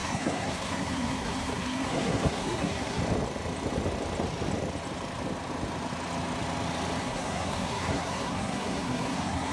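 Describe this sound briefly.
Kubota G5200 garden tractor's engine running steadily under load while pushing snow with a front blade.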